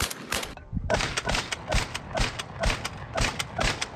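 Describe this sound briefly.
A shotgun fired rapidly at clay targets thrown into the air.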